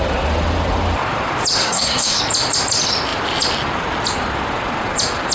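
Eastern chipmunk giving its high, sharp chip call: a quick run of about a dozen chips starting near one and a half seconds in, then slower, spaced-out chips.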